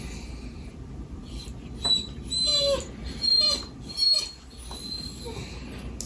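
Vizsla whining while begging for food: a handful of short, high, squeaky whines that bend in pitch, bunched between about two and four and a half seconds in.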